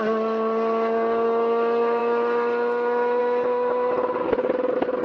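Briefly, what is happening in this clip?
Renault Clio R3 rally car's four-cylinder engine at racing revs. The pitch swoops down and back up as the car brakes and downshifts for corners.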